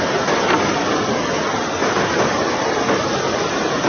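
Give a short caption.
River water rushing steadily over rocks in shallow rapids.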